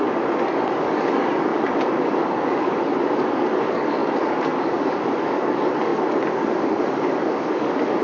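Steady cabin noise of a jet airliner in flight, a constant rumble of engines and airflow heard from inside the cabin at a window seat.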